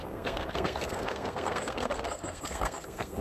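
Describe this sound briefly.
Wind rushing and buffeting over a camera microphone while riding a road bike at speed.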